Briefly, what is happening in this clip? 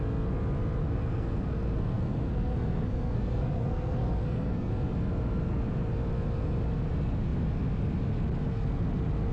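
Honda NT1100's parallel-twin engine running at highway cruising speed, under a heavy steady rush of wind and road noise; the engine's pitch drifts slowly up and down with the throttle.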